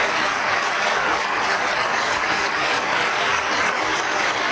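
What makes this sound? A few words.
applause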